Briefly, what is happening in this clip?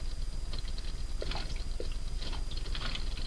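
Homemade pop-pop flash steam water-jet engine running steadily in an aluminium tray of water: a fast, even ticking rattle.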